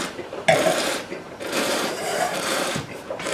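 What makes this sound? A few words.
wine slurping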